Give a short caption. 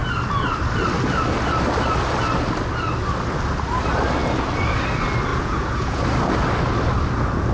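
Sea waves washing onto the shore with a steady wash of surf and wind, several waves surging up louder.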